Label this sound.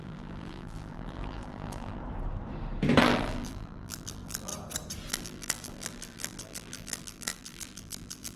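scissors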